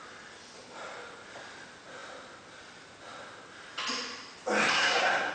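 A man breathing hard through a set of barbell clean and jerks: several short breaths, then a loud, forceful exhale with a grunt as he drives the barbell up, about four and a half seconds in.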